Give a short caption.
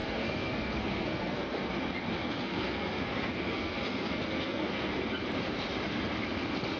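Intermodal container freight train passing close by, its wagons rolling and clattering over the rails in a loud, steady run.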